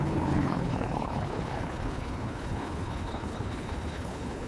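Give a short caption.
Steady city road-traffic noise.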